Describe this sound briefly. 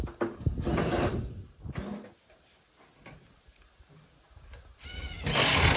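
Rapid mechanical rattling from a power tool, in bursts.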